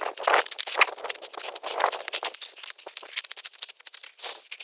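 Scattered rustling and light crackling of handling and moving about while rigging a hammock and its tarp.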